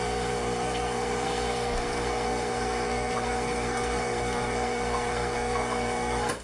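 DeLonghi La Specialista Arte espresso machine's pump humming steadily while pulling a two-cup espresso. It is faint and cuts off suddenly near the end.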